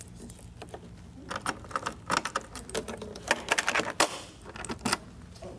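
Keys jangling, with clusters of clicks and knocks, as the top cover of a DS200 ballot scanner is lowered shut and locked.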